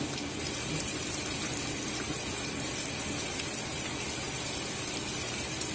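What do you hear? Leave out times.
Water pouring steadily from the inlet into the drum of a Consul 13 kg top-load washing machine loaded with jeans, splashing onto the wet clothes.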